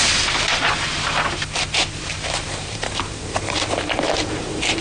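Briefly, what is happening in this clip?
Scattered light knocks and rustles of people moving about a small room.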